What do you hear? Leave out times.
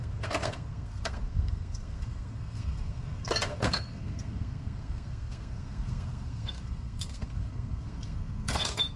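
Metal hand tools clinking and clattering as they are picked up and set down on pavement: several short clanks, some with a brief metallic ring, over a steady low rumble.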